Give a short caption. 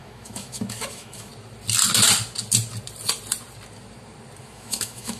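Paper strips being handled on a paper pattern: irregular rustles and scrapes as they are smoothed flat by hand and stuck down with clear adhesive tape.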